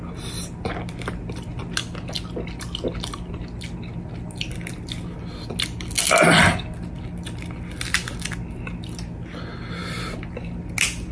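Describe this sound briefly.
Close-up eating sounds of a snow crab seafood boil: chewing and biting, with scattered sharp clicks and cracks.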